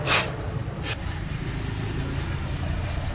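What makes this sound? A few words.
hiss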